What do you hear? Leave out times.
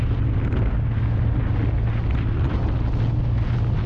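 Scooter riding at a steady cruising speed: wind rushing over the handlebar-mounted camera over a steady low engine drone, loud and unbroken throughout.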